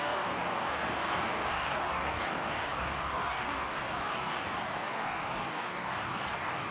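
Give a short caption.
Steady roar of freeway traffic.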